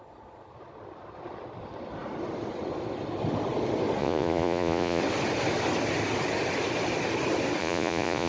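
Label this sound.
train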